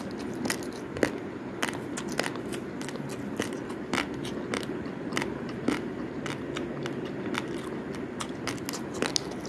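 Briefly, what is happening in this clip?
Raw long-grain basmati rice crunching as it is chewed.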